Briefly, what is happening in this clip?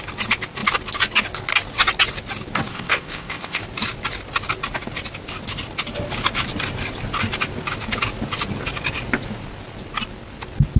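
Knife peeling whole persimmons: faint, quick scraping and clicking as the blade cuts through the skin in long strips.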